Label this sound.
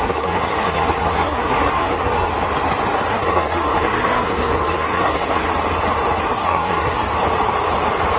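train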